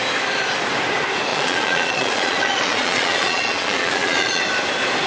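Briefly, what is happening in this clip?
Long freight train's intermodal cars rolling steadily past, steel wheels on rail, with a faint, wavering squeal from the wheels.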